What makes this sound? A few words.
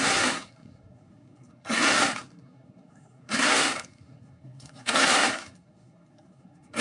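serger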